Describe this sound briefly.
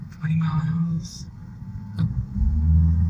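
Low rumble of a car driving on a highway, heard from inside the cabin.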